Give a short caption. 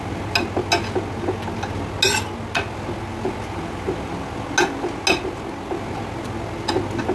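Spatula tapping and scraping on a flat griddle pan (tawa) while a roti is pressed and turned: irregular sharp clicks, a dozen or more, some in quick pairs or clusters.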